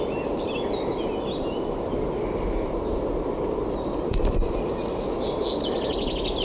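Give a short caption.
Shallow river running over stones, a steady rushing.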